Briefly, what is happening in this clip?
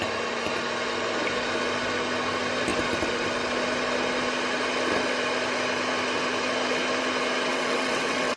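Electric hand mixer beating egg whites for macaron meringue: a loud, steady motor whine with the beaters whirring in the bowl.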